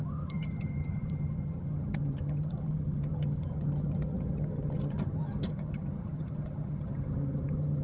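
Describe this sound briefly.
Steady low hum of a motor running on the boat, with light clicks and taps as a small northern pike and the landing net are handled.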